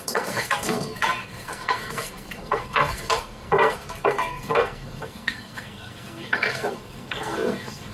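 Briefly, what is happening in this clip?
Buffalo sauce of butter and hot sauce sizzling faintly in a stainless-steel wok.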